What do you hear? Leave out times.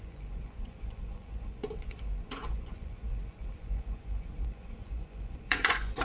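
Small hard objects being handled and set down.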